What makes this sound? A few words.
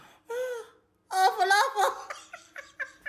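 laughter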